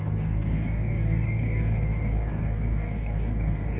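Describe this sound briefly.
Underfloor diesel engine and ZF Ecomat transmission of a Class 172 DMU, heard from inside the passenger saloon as the train accelerates away from a station.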